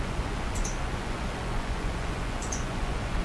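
Two faint computer mouse clicks, nearly two seconds apart, over a low steady hiss.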